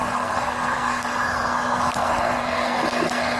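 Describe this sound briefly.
Home-built hot-air coffee roaster running with a steady blowing rush and a low hum, while a few scattered sharp pops come from the beans as first crack tails off.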